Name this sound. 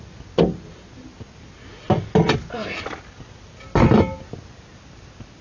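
knock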